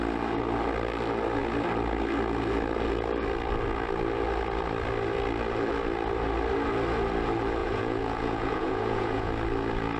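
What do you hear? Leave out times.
Steady whirring of spinning propellers, like a multirotor drone's, held at an even pitch with no change.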